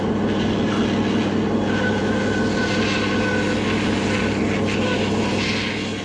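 Electric hand planer running and cutting along a wooden beam: a steady motor hum with the rasp of the blades, a thin high whine in the middle, dying away near the end.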